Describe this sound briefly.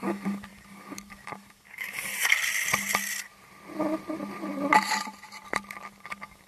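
Camera handling noise.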